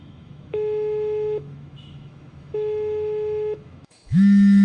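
A phone call going through: two steady one-second beeps of a telephone ringing tone, a couple of seconds apart. Near the end a mobile phone starts buzzing loudly for the incoming call.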